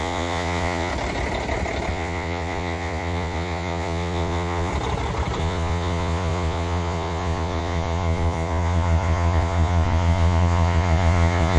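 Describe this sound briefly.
Diesel engine of a 2007 Freightliner Century semi tractor idling steadily. It grows louder and quieter as the microphone moves from the open engine bay around to the back of the cab.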